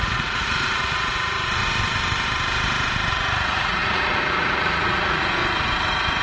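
Pneumatic air hammer (air chisel) hammering continuously with a chisel bit on a steel rivet head in a truck frame rail, cutting the rivet off.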